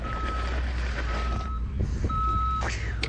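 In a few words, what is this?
backup alarm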